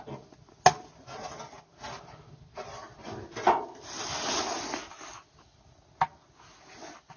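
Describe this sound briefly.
Metal scraping and knocking on a sheet-metal box wood stove as the swivel draft cover on its door is turned to close down the air intake and slow the fire, with sharp clicks scattered throughout.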